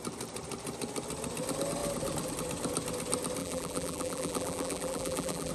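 1968 white Singer 221 Featherweight sewing machine stitching through fabric: its motor hum rises over the first couple of seconds, then holds steady under a fast, even ticking of the needle and feed.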